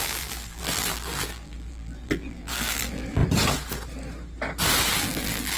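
Plastic bubble wrap being pulled off a boxed item and crinkling, in several short bursts of rustling with quieter gaps between them.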